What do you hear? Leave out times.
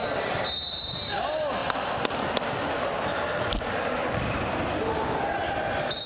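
Basketball bouncing on a hardwood gym floor amid reverberant gym noise and players' voices.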